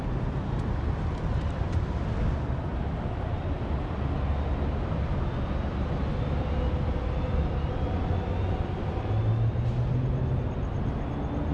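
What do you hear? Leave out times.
Steady urban road traffic noise heard from a moving bicycle, with a constant low rumble.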